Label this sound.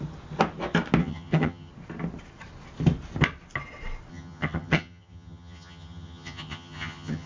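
wiper arm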